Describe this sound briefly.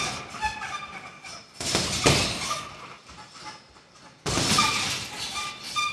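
Gloved punches landing on a hanging heavy bag in three bursts of combinations.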